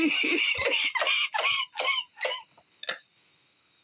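A man laughing in a quick run of about seven bursts that stops about three seconds in.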